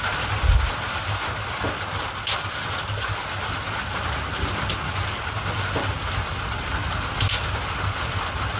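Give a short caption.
Light rain falling as a steady soft hiss.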